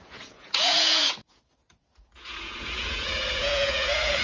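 Ryobi cordless drill running while driving a screw into OSB: a short burst about half a second in, then after a brief pause a longer steady run with a held motor whine.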